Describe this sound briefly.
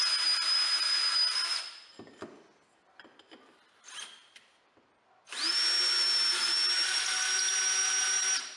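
Cordless drill turning a thread tap to cut threads in the untapped bolt holes of a new Murray mower-deck blade spindle housing.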